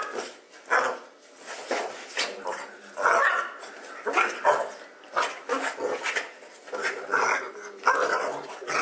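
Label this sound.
dog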